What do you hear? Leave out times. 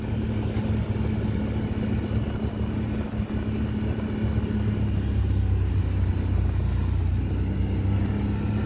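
ATV engine running at a steady pitch.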